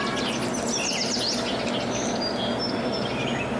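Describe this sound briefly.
Outdoor ambience of small birds chirping and singing over a steady background hiss.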